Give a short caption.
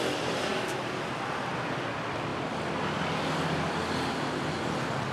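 Steady city street traffic noise.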